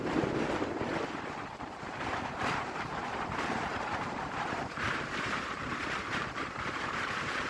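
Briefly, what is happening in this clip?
Wind buffeting the microphone out of a moving passenger train, over the noise of the train running on the track.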